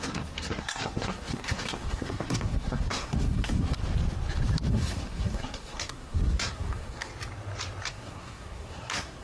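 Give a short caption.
Irregular string of sharp gunshot-like cracks from toy guns firing, many in quick succession.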